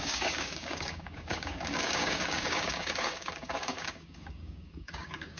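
Dry cat food kibble spilling out of a bowl and scattering across a wooden floor: a dense clatter of many small pellets for about four seconds, then only a few stray clicks.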